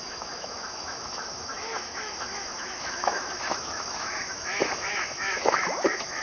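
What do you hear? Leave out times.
A caught carp splashing and thrashing as it is lowered on a stringer into the pond water.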